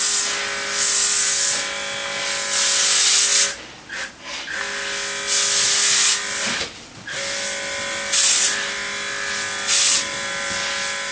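A portable USB-C rechargeable airbrush's built-in compressor runs with a steady motor whine, and short bursts of air hiss come each time paint is sprayed. The motor cuts out briefly twice, about three and a half seconds in and again about six and a half seconds in.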